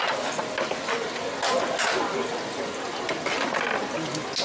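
A squid being gutted and cleaned on a cutting board with a knife and bare hands: an irregular series of sharp knocks and wet slaps of knife and squid against the board, about eight in all.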